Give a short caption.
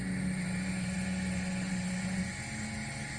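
AirDog 150 diesel fuel lift pump running on its new 4G 150-gallon-per-hour motor.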